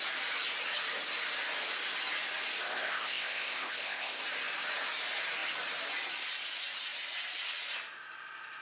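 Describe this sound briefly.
Flow CNC water jet cutting an aluminium sheet: the high-pressure jet gives a loud, steady hiss.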